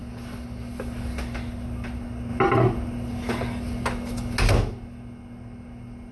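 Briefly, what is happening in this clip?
Two clunks.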